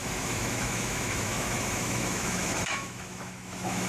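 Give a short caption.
Car wash tunnel machinery running with a steady low hum and a few knocks.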